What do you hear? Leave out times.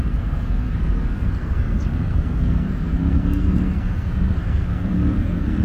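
Outdoor city-park ambience dominated by a steady low rumble of distant road traffic.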